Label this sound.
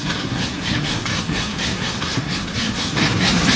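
steam locomotive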